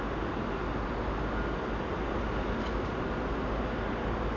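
Steady low rumble of road traffic noise, even throughout with no distinct events.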